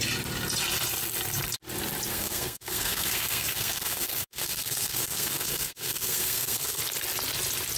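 Hot oil sizzling and crackling in a steel wok as flour-coated adobo meat pieces are lowered in with tongs: a steady frying hiss. It drops out abruptly for a moment four times.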